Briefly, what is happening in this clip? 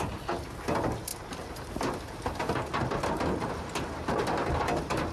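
A dog's mouth noises close to the microphone.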